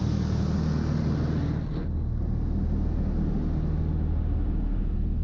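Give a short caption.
Automatic drive-through car wash machinery running: a steady loud noise with a low hum.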